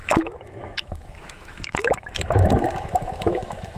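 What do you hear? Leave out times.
Underwater sound heard through a GoPro's housing: muffled gurgling and sloshing of water that swells several times, with many scattered sharp clicks.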